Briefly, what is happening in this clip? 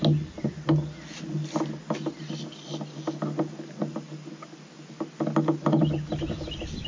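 Rapid metal clicking and knocking of an aluminium outrigger base and its hardware being fitted up under a boat's T-top, over a steady low hum.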